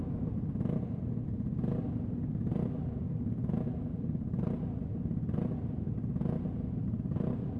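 Vespa scooter's single-cylinder four-stroke engine running through a Prospeed aftermarket exhaust with its dB killer baffle removed: a loud, deep rumble with a sharp surge about once a second, the exhaust spitting flames.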